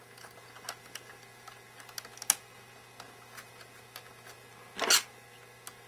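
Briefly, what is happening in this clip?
Scattered light clicks and taps, a few louder than the rest, as hands handle a laptop's charging plug and the 3D-printed plastic spring around its cable against the laptop's case.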